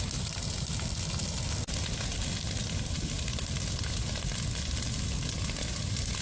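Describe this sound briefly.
A large bonfire of cut branches and brush burning, crackling and popping all through, with a few sharper pops standing out.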